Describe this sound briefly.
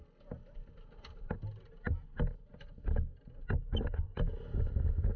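Dirt bike being ridden over rough ground.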